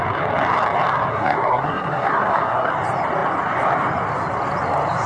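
Saab JAS 39 Gripen fighter in flight, its single Volvo RM12 turbofan giving a loud, steady rushing jet noise.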